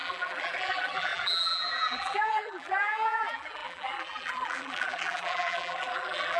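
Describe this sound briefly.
Gym sounds during a wrestling bout: spectators shouting, and wrestling shoes squeaking and scuffing on the mat, with scattered sharp slaps.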